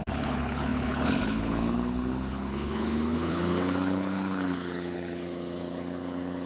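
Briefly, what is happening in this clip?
Dodge Ram's 6.7 Cummins turbo-diesel with an upgraded turbo and 5-inch exhaust, heard first running steadily from inside the cab.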